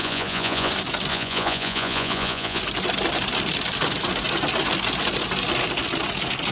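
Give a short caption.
Ice pellets hitting a car's roof and windows, heard from inside the cabin: a dense, steady rattle of rapid ticks.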